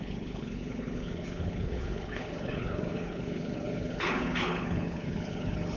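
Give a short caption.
An engine running steadily at an even pitch.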